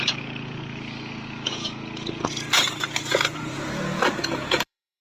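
Tools and small metal tins clinking and knocking against each other and the wooden box as they are packed away. The knocks are irregular, the loudest about three seconds in, over a steady low hum, and the sound cuts off suddenly near the end.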